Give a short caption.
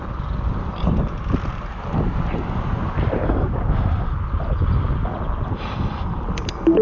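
Wind buffeting the microphone of a camera on a bicycle riding along a concrete sidewalk, with a steady low rumble from the ride.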